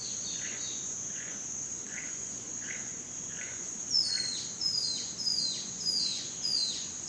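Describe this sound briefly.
Rainforest night chorus.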